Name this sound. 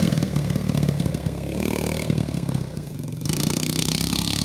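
ATV engine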